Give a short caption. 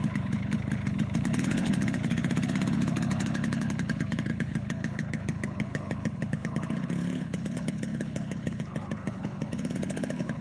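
Yamaha RX115's two-stroke single-cylinder engine running as the bike is ridden slowly around, its revs rising and falling several times.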